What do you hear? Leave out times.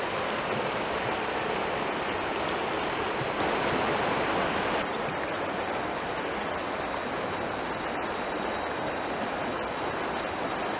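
Shallow river water flowing and rushing over stones, a steady noise.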